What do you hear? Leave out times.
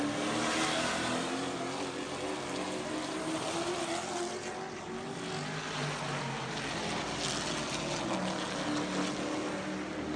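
Super truck race engines running laps on a short oval, more than one truck in turn. The engine note climbs repeatedly as the trucks accelerate and drops as they lift for the turns.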